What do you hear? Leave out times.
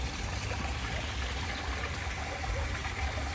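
Small garden waterfall splashing and trickling steadily into a pond.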